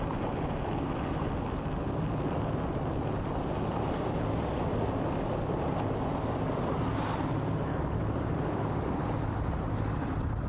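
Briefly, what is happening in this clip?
Wind buffeting the microphone.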